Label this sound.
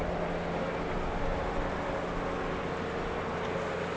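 motor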